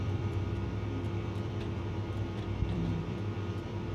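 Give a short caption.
Steady low electrical hum of a computer setup, with a few faint clicks scattered through it.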